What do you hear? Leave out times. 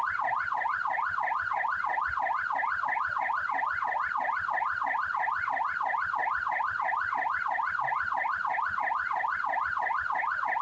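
Australian police car siren in yelp mode.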